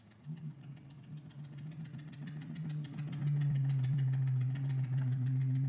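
A loud, low, engine-like drone played over the stage PA, starting about half a second in and dropping a step in pitch midway, with a fast, even rattle of ticks over it.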